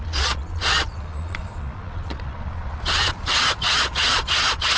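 Cordless drill with a small pilot bit, drilling into a motorcycle handguard in short trigger-pulsed bursts. There are two quick bursts near the start, then a rapid run of about seven short bursts in the last two seconds.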